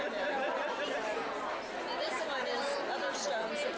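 Background chatter of many women talking at once in a crowded room, no single voice standing out.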